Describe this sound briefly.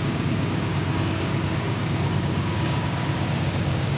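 Two diesel-electric freight locomotives, a GE C40-8W leading an EMD SD60, approaching under power and passing close by, their V16 engines a steady low drone that grows louder as they near.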